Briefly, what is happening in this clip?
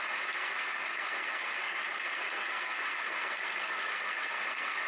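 1993 Ford F-350's 7.3 L IDI diesel engine idling steadily while warming up after a cold start.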